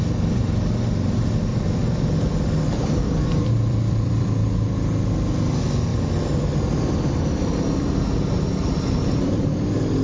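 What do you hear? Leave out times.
Motorcycle engine running on the move, its pitch rising and falling a few times over a steady low rumble.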